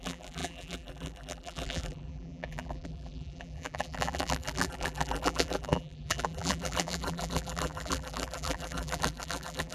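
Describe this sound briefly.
Garlic cloves rubbed across a flat stainless-steel hand grater: rapid rasping strokes in several runs, with pauses between them.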